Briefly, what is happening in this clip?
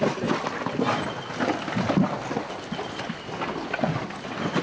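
Pack animals of a trekking caravan on the move: a busy, irregular run of knocks and clatter.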